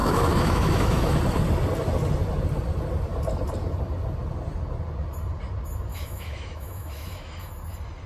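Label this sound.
train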